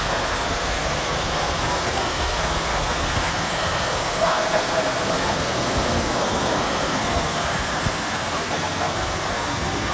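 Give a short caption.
Dense, steady rushing and pattering from masses of small fish flapping on wet sand at the water's edge, mixed with the wash of shallow surf.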